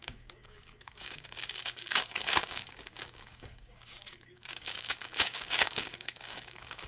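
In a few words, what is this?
pack wrapper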